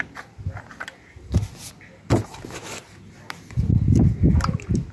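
Plastic handling noises: scattered clicks and knocks as a small plastic squeeze bottle is uncapped and held over an open plastic tub, with a cluster of low bumps about four seconds in.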